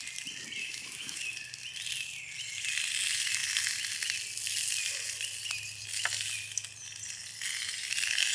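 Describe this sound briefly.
Pork sausage sizzling in a cast iron skillet over a campfire: a fluctuating hiss, with a few sharp clicks.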